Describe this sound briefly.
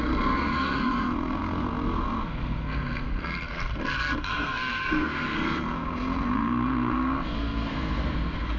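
Dirt bike engine revving up and falling off again and again as it is ridden, its pitch rising and dropping with each throttle change. Heard from on board, with heavy wind rumble on the microphone.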